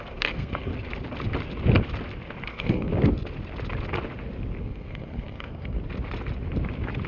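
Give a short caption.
Mountain bike rolling fast down a rocky dirt singletrack: tyres crunching over dirt and loose stones, the bike rattling and knocking over bumps, with wind rushing on the microphone.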